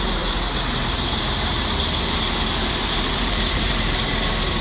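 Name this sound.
siren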